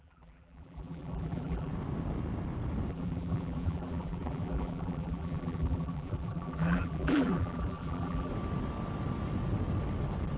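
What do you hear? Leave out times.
Triumph Tiger motorcycle heard from the rider's helmet camera.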